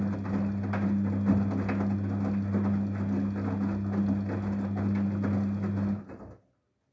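Daewoo DWD-FT1013 front-loading washing machine tumbling wet laundry in the fabric-softener rinse. A steady motor hum runs under water and clothes sloshing in the drum, which comes in strokes about twice a second. It all stops about six seconds in.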